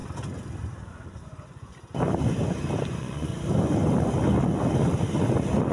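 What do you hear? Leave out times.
Wind buffeting the microphone while riding a motorcycle, with a rushing noise strongest in the lows.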